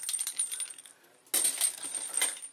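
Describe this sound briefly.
Plastic bag crinkling and rustling as a ferret plays in it, a rapid run of crisp crackles.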